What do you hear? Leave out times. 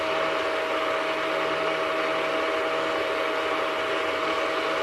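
Stick blender running steadily with an even whine, immersed in liquid soap batter of coconut and olive oils with lye, mixing it to emulsification.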